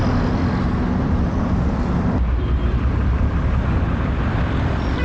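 Diesel engines of Dynapac road rollers running close by, with traffic noise behind them. A little over two seconds in, the sound cuts to a deeper, heavier engine rumble, and a steady pitched tone comes in near the end.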